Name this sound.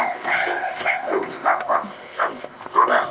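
dog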